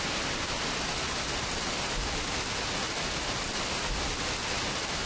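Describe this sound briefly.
Steady, even hiss like static or rain noise.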